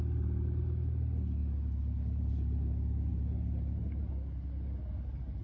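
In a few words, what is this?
sports car engine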